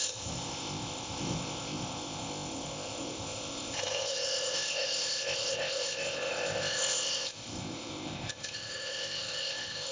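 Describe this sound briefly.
Bench grinder running steadily while an iron hammer head is ground on its wheel.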